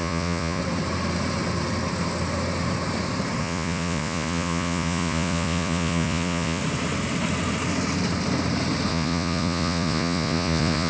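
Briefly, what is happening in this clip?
Kubota DC-105X combine harvester running steadily while cutting and threshing rice: a continuous engine drone.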